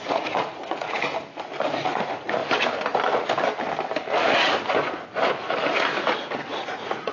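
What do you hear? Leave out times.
Cardboard product packaging and a clear plastic blister tray being opened and handled: a run of irregular rustling, scraping and crinkling, with many small clicks and knocks against a wooden tabletop.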